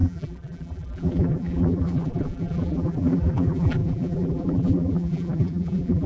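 Wind buffeting the microphone: a low rumble that picks up about a second in and carries on.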